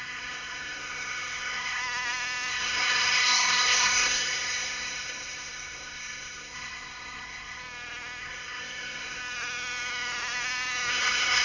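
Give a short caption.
Walk-behind lawn mower running with a steady buzz at a constant engine speed.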